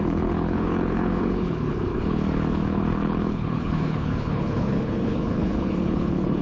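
Yamaha WR250X supermoto's single-cylinder engine running under way, heard from the rider's seat. The engine note dips briefly and picks up again twice, about one and a half seconds in and near the middle.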